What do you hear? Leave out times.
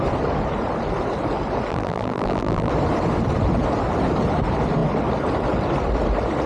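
Steady rush of water along the hull of an Elan 310 sailboat under sail.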